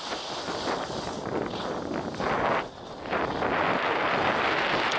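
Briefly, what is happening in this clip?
Wind buffeting the microphone of a skier's camera, mixed with skis hissing and scraping over packed snow.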